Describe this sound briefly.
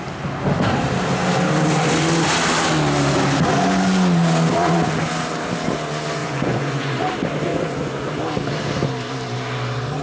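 Rally cars driving hard past on a wet tarmac stage: engines revving, their note rising and falling with the throttle and gear changes, over the hiss of tyres on standing water.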